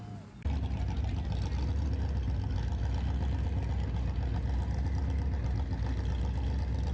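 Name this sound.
truck engine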